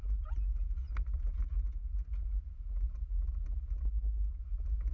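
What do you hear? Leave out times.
Loud low rumble of wind and road noise inside a 2010 Jeep Wrangler JK Sport driving with its windows open.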